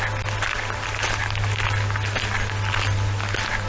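Footsteps of a person walking along an outdoor park path, about two steps a second, each a short crunch. A steady low hum runs underneath.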